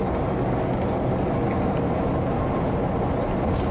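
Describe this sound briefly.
Steady engine and road noise inside a 2011 New Flyer D60LFR articulated diesel bus, its Cummins ISL 330 engine running with faint steady whining tones in the mix.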